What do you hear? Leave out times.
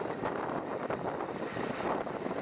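John Deere 70 tractor's 6.2-litre two-cylinder gas engine running steadily.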